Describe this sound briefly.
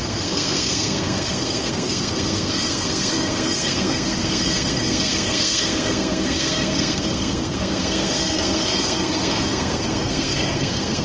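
Loaded coal hopper cars of a Union Pacific coal train rolling past: a loud, steady rumble of steel wheels on rail, with a few steady high ringing tones running through it.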